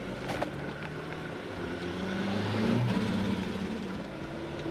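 Turbocharged Mazda G6 four-cylinder engine of a Mazda Bravo ute, heard from inside the cab while driving. The engine note climbs to its loudest about three seconds in, then eases off. There is a short click about half a second in.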